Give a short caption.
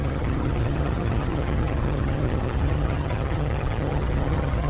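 Outrigger boat's engine running steadily while the boat is under way.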